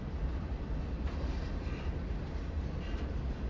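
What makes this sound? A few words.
freight train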